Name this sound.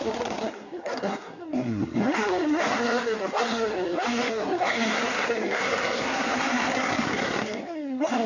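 motorcycle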